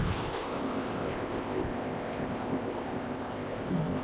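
Ocean surf washing against the boulders of a rock jetty, a steady rush of water, with wind blowing on the microphone.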